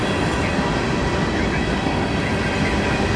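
Freight cars of a passing train rolling by close at hand: a steady rumble of steel wheels on the rails.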